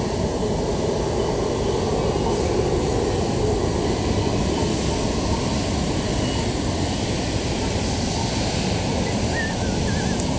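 Class 52 steam locomotive (the 150 Y) approaching slowly under steam, a steady rumble with a hiss of steam from its cylinders.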